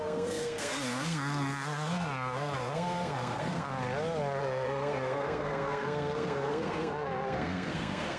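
Enduro motorcycle engine running hard, its pitch continually rising and falling as the rider works the throttle.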